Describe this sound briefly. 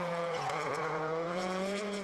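Citroën C3 Rally2 rally cars' turbocharged 1.6-litre four-cylinder engines running hard on stage, revs rising and falling again and again through gear changes and corners.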